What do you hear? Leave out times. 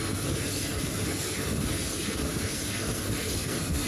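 Dyson Airblade dB (AB14) hand dryer running, a steady rush of air with a low hum, as a hand is held in its blade slot.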